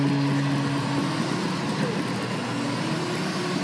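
Arena goal horn sounding its steady multi-note blast over a cheering crowd, signalling a home-team goal; the horn stops about a second in, leaving the crowd cheering.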